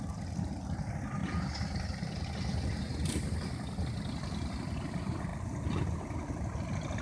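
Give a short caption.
A group of cruiser and touring motorcycles riding past one after another, their engines running steadily and low-pitched throughout.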